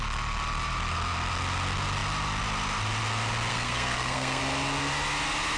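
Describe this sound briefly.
Sport motorcycle engine at speed on track, loud over heavy wind and road rush. The revs climb and fall.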